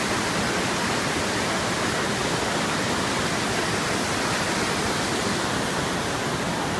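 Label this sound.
waterfall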